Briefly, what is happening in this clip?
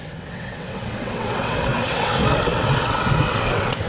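Nissan Patrol's engine revving under load as it crawls up a snowy, muddy trail, growing steadily louder as it approaches and passes close. Its mud-terrain tyres churn through snow and slush.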